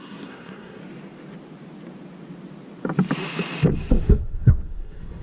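A person blowing hard across wet acrylic pour paint to spread the white into a bloom, the breath gusting onto the microphone. The blowing starts about two and a half seconds in, after a stretch of faint room hiss.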